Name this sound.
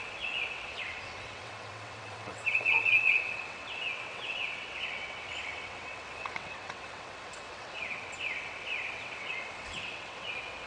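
songbird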